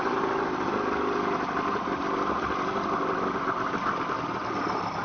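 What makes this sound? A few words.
outboard motor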